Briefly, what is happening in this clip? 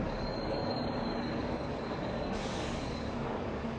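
Steady street noise, a constant rumble and hiss.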